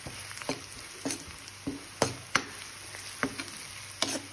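Onions sizzling in hot mustard oil in a kadhai while a spatula stirs them, scraping and knocking against the pan about ten times at an uneven pace.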